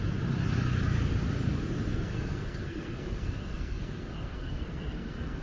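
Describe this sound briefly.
Street traffic.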